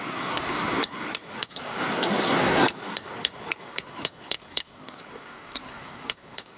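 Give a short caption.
Small hammer tapping a steel point chisel to chip rock away from quartz crystals: sharp, ringing metallic strikes in quick runs of three to eight blows, with short pauses between runs.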